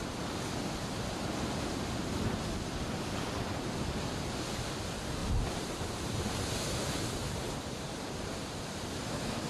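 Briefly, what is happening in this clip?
Heavy ocean surf breaking into a narrow rocky inlet.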